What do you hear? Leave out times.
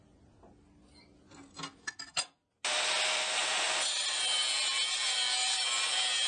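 Angle grinder with a cut-off disc slicing through a steel flat bar held in a bench vise.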